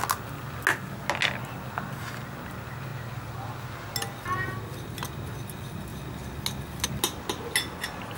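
Metal spoon clinking against a ceramic bowl several times while salt is scooped from a plastic tub and stirred into snail meat. The sharpest clink comes about half a second in, with more light clinks near the end.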